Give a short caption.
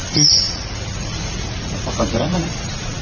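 Insects droning steadily at a high pitch, with a few short high chirps over the drone.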